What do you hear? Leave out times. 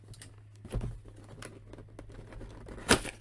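Cardboard toy box being handled and opened.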